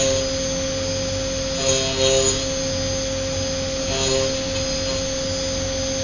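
Deckel Maho DMU80T CNC milling machine running at high speed, its spindle whine steady while a small end mill cuts a brass plate. The sound swells briefly twice, about one and a half seconds in and again about four seconds in, as an extra tone joins.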